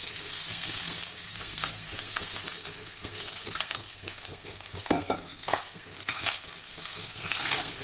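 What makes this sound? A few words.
frying rice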